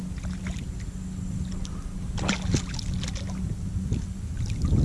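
Wind rumbling on the microphone over lapping water beside a kayak, growing louder near the end. About two and a half seconds in come a few short splashes as a hooked redfish thrashes at the surface and a hand reaches into the water for it.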